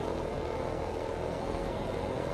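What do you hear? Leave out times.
Honda Monkey Z50J's small single-cylinder four-stroke engine running steadily as the bike is ridden, mixed with wind and road noise.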